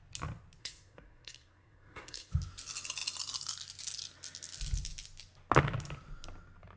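Game dice clicking as they are handled, then rattling across the table for about two and a half seconds as they are rolled, with a sharp knock about five and a half seconds in.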